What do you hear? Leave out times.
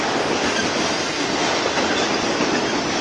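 Union Pacific auto rack freight cars rolling past close by: a steady, loud rumble and rattle of steel wheels on rail and the cars' bodies, with no locomotive in the picture.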